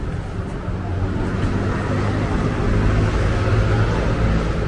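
A motor vehicle passing close by, its low engine hum and tyre noise growing louder to a peak about three to four seconds in, then easing off.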